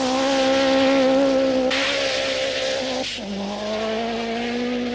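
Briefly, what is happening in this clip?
Rally car engine running hard at high revs, holding a steady pitch under a rushing hiss.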